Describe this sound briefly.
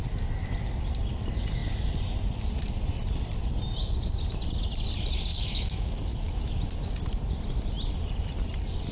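Campfire crackling, with a few sharp pops, over a low steady rumble.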